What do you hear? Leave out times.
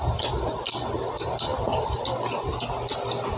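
Close-up eating sounds of a man biting and chewing green mango: irregular wet, crunchy mouth clicks and smacks throughout, over a steady low hum.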